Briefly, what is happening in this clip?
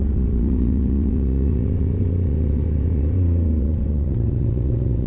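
Can-Am Renegade 800 ATV's V-twin engine running hard on a trail ride, revs stepping up and down with the throttle.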